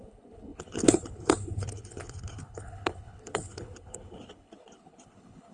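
A few sharp clicks and scrapes, the loudest about a second in and smaller ones around a second and a half, three and three and a half seconds in, over a faint low rumble that stops shortly before the end.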